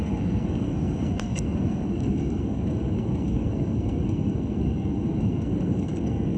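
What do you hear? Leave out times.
Steady roar inside a jet airliner cabin on approach to landing: engine and airflow noise through the fuselage, with a faint steady hum.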